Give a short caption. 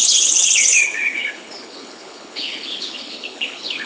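Birds chirping and singing.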